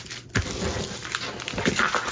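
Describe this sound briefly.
Clear plastic sleeve of a rolled canvas rustling and crinkling in irregular bursts as hands smooth it flat and handle it.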